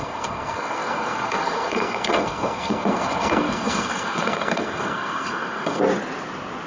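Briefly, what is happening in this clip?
Scattered light clicks and scraping of metal parts as a mower spring is forced into place by hand.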